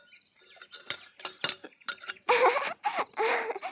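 Light metallic clinking and jingling, like small bells or metal objects knocking together, several sharp strikes in the first couple of seconds. Then three short, loud calls with a wavering pitch.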